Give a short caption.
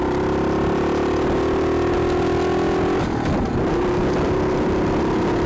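Small 48 cc four-stroke engine of a mini chopper running under way.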